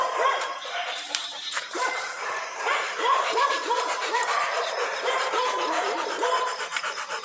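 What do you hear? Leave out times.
A dog vocalising on and off close by, in repeated pitched calls.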